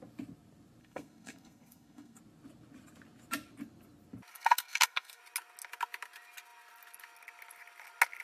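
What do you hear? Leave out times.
Irregular clicks, taps and light scrapes of pliers and fingers working wire connectors and plastic parts inside an opened electric water boiler while its control board is being removed.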